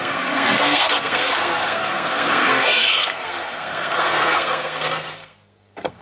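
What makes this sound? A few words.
car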